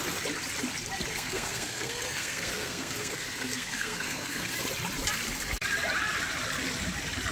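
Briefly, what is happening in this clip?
Water running and trickling steadily.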